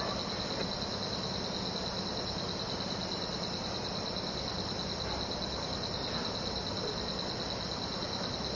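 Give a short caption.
Forest ambience of steady, high-pitched insect trilling.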